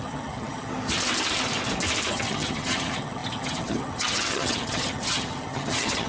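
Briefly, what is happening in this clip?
Rummaging through kitchen items in search of granulated dashi stock: irregular short runs of rustling and clattering. A steady low hum runs underneath.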